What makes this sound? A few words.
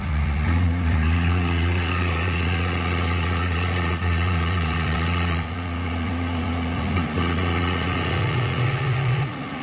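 truck engine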